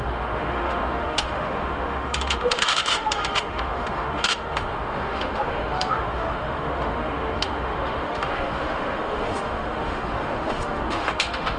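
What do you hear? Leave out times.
Irregular clicks and light knocks from hands working a bicycle's rear wheel and axle in its dropouts while setting wheel alignment and chain tension.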